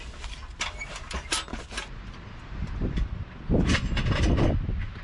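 Camping gear being handled: a few light clicks and clinks from a small wire grill in its case over a low rumble, then about a second of loud rustling and knocking as other gear is moved.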